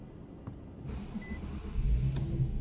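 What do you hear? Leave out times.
Infiniti Q50's 3.7-litre V6 starting from inside the cabin.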